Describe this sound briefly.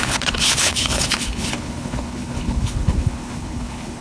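Plastic spoon scooping and crushing chunks of baked cornstarch in a glass bowl.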